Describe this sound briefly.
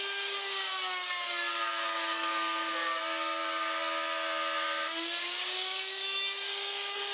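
Compact router running at full speed while routing a slot in a wooden board; its whine sags lower each time the bit bites into the wood under load and rises back as the load eases, several times over.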